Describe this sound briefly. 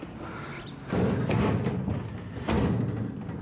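Doors of a sheet-steel storage cabinet being pushed shut and latched: a run of sharp metal bangs and clanks, about eight or nine.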